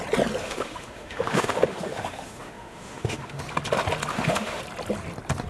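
A hooked fish thrashing at the water's surface close to the bank, in repeated irregular splashes as it is played in to the landing net.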